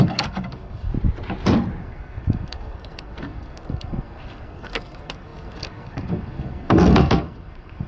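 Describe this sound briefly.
A plywood shipping crate being opened: its metal clips pried loose with a screwdriver and the wooden lid knocked and scraped, in several loud bursts of clatter and clicks.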